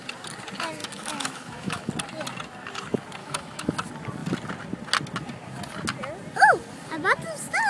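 Scattered small clicks and crunches of handling on gravel, then a child's high voice making a few short wordless calls that slide up and down in pitch near the end.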